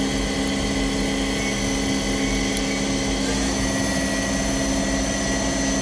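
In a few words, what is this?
machine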